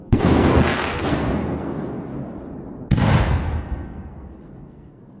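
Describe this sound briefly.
4-inch canister shells fired one after another from a chain-fused rack of HDPE mortars, booming as they lift and break overhead.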